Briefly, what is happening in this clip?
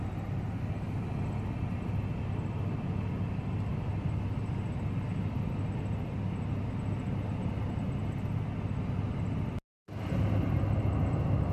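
Steady low vehicle rumble.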